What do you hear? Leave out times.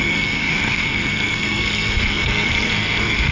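Ski boat's engine running steadily at towing speed, with water rushing past the hull.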